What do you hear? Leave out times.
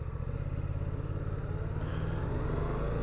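Yamaha MT-07 parallel-twin engine with wind and road rush on the rider's camera mic.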